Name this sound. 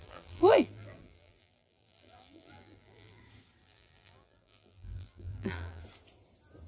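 dog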